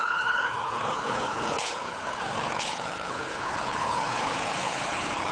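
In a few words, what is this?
siren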